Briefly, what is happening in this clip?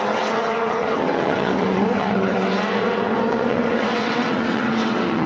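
Several drift cars sliding in close tandem: their engines rev up and down on and off the throttle over the hiss and squeal of the spinning, sliding rear tyres.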